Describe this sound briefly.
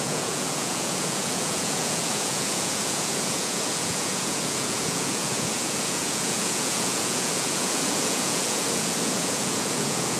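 Wind rustling through the leafy canopy of tall trees: a steady, even hiss with no distinct events.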